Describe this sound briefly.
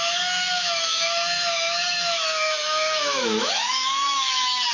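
Handheld cutoff tool with a thin abrasive wheel grinding a groove along a crack in cast iron.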